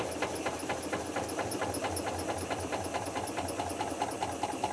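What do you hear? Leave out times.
Hotpoint HF8B593 washing machine on its final spin: the drum turns fast with a steady motor hum and a rapid, even pulse.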